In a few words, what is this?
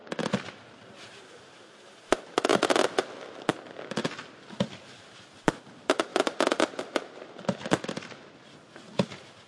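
fireworks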